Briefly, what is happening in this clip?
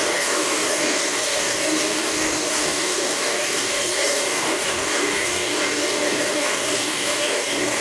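A few clicks and knocks as the lid goes onto a countertop blender.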